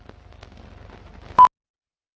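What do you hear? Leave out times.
Film countdown leader: faint film crackle and scattered clicks over a low hum.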